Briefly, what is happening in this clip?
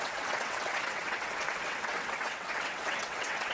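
Audience applauding steadily as the opera duet ends.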